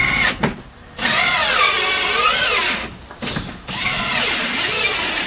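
Power drill motor whirring in three bursts, its pitch wavering up and down, with short breaks about half a second and three seconds in.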